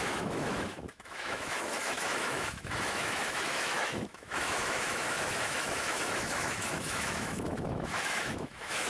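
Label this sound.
wind noise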